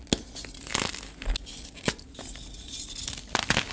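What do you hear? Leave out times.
Blocks of dyed gym chalk crushed and crumbled between the fingers: crisp crunching and crackling, coming in irregular spells with brief pauses between squeezes.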